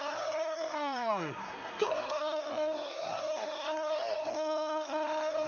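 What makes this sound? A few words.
commentator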